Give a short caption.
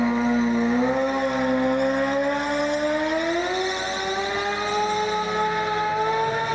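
Sport motorcycle doing a burnout, its engine held at high revs while the rear tyre spins on the tarmac.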